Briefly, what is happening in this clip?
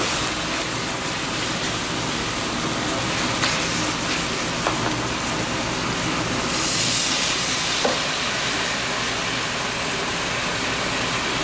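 Marinated pork and cabbage sizzling and hissing in a wok as a wooden spatula stirs them. The pork is stir-fried with a little water and syrup instead of oil.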